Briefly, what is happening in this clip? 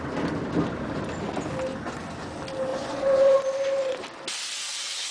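Scania CN113CLL city bus braking to a stop with a brake squeal.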